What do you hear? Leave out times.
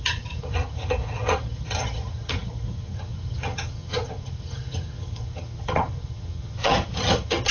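Scattered light metal clicks and scrapes as a lawnmower front wheel and its bearing are worked off the axle by hand.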